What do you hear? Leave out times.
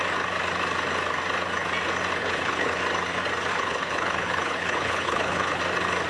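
Truck-mounted borewell drilling rig running steadily under load while it drills, blowing mud and water up out of the bore, as a loud, unchanging engine drone.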